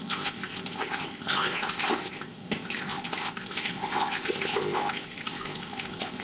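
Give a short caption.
Roux and chicken broth being stirred in a stainless steel stockpot: irregular sloshing and splashing of the liquid with scattered short clicks, as the clumps of roux are worked until they dissolve.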